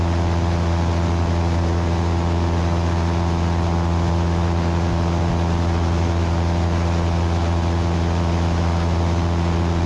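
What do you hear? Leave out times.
Cessna 172's piston engine and propeller droning steadily in flight, heard from under the wing with a constant rush of airflow.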